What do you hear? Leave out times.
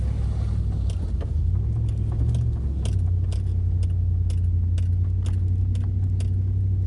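First-generation Toyota Tundra pickup on studded tyres driving slowly, heard from inside the cab.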